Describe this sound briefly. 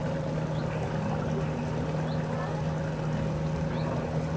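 A steady motor hum holding an even pitch, with faint voices in the background.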